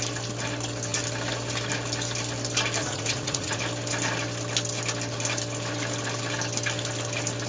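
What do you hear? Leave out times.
Meltwater trickling and dripping from the drain outlet of a Panasonic WC09H3E3 heat pump's outdoor unit during its de-icing cycle, over the unit's steady low hum.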